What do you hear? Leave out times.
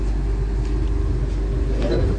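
Inside a light-rail train car: a steady low rumble from the running gear with a constant hum, heard as the train pulls into a station, with a few faint clicks.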